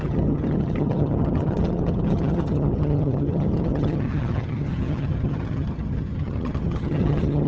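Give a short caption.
Heavy wind rush on the microphone.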